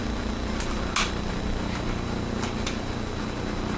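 A single sharp click about a second in, with a few faint ticks, from the metal slide and slide stop of an Army Armament R29 gas-blowback airsoft 1911 being pressed into place during reassembly.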